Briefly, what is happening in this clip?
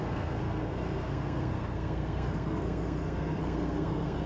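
ATV engine running steadily while riding a dirt trail, its note rising and falling a little with the throttle.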